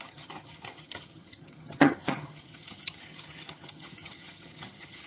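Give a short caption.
Plastic bubble mailer crinkling and rustling as it is handled and pulled open.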